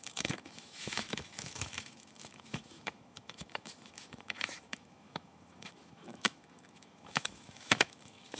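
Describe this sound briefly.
Stickers being peeled off their glossy backing sheet, the sheet crinkling as it is handled: a run of short sharp rips and crackles.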